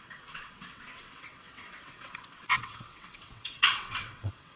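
A few sharp clicks and knocks from a metal door's handle and latch as the door is opened. The loudest click comes about four seconds in.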